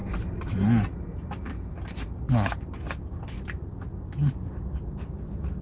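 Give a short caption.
Close-up chewing and mouth clicks as a man eats rice and sate lilit, with clicks of a plastic fork against a paper food box and a few short hums of approval. A steady low rumble sits underneath.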